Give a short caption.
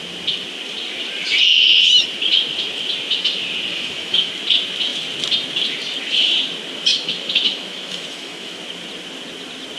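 Wild birds calling, with many short chirps scattered throughout.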